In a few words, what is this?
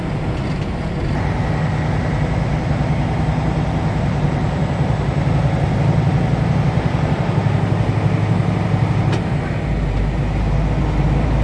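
truck engine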